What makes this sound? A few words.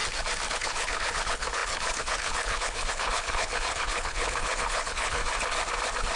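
mandoline slicer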